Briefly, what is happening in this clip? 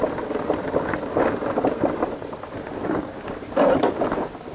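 KTM Duke 200's single-cylinder engine running at low speed on a rough dirt trail, with frequent knocks and rattles from the bike jolting over rocks.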